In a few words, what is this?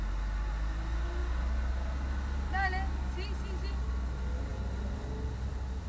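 car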